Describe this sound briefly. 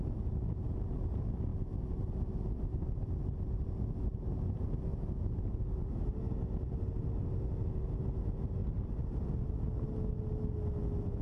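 Bass boat's outboard motor running steadily at cruising speed, with heavy wind rumble on the microphone.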